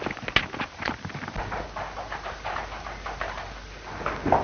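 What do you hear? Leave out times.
Horses' hooves clopping.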